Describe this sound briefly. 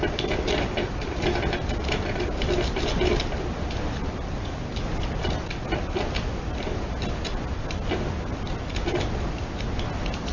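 Lock pick raking the pins of a small lock held under tension.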